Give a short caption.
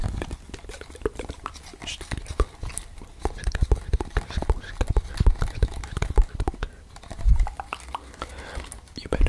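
Fingers tapping, scratching and handling a camera lens held right up to a microphone: quick irregular clicks and soft knocks, in louder bursts now and then, with breathy whispered mouth sounds.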